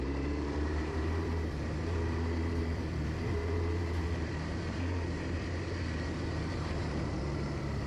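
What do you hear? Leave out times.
Barossa 250 quad's engine running steadily while the quad rides along a dirt track, its note wavering a little as the throttle changes.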